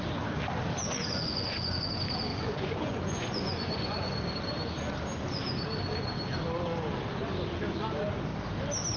berlin, paul-lincke-ufer: promenade - walk from Ohlauer to Kottbusser bridge
Springtime by the canal!
Do the birds only feel louder because all perception has changed in times of the pandemic corona virus? Or are they actually louder?
Many people - like me - seem to take breaks from home office/schooling/etc to take a walk alone or with one other person.
The topic of 90 % of the conversations is the virus and its effects.
Recorded on the sunny side of the canal in the afternoon, using a Sony PCM D100